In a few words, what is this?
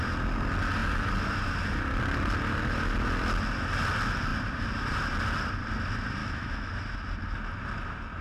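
motorcycle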